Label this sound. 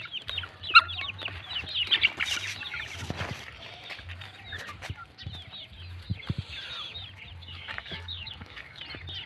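chicken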